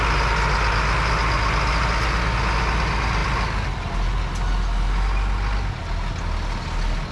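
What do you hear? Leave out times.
A 2000 Chevrolet medium-duty rollback truck's engine idling steadily, a low, even rumble.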